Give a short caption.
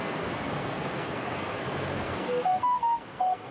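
Heavy rain pouring down in a steady, loud hiss onto a roof and waterlogged ground, with water running off.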